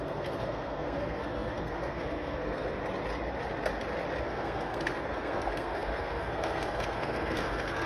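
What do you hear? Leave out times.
Electric model train running along its track, a steady rolling rumble with fine clicks from the wheels.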